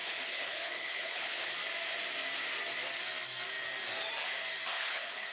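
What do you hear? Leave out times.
Blade Nano CP X micro RC helicopter's electric motor and rotor whining steadily in flight, the pitch wavering slightly as it hovers and moves.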